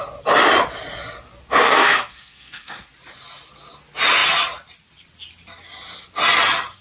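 About five short puffs of breath blowing, a second or two apart, clearing away the dust left by sanding and trimming grip tape.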